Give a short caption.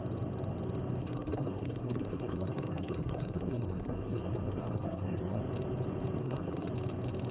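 Steady road and engine noise heard inside a car cruising at motorway speed, a low drone with tyre rumble that holds even throughout.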